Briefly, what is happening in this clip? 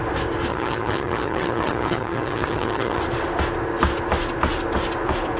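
A gloved hand and applicator rubbing leather dye onto a leather key chain, scuffing over the leather and the paper towels beneath.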